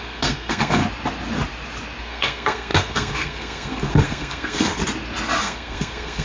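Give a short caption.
A taped cardboard box being handled and opened by hand: irregular taps, scrapes and cardboard rustling as the flaps are pulled open.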